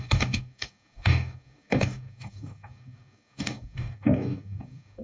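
Computer keyboard being typed on in short runs of key clicks, with a few single clicks and pauses between them.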